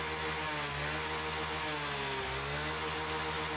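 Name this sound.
scooter engine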